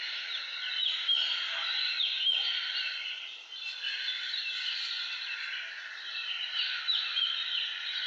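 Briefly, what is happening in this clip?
Popcorn popping in hot oil in a lidded pan: a steady sizzling crackle with scattered sharp pops.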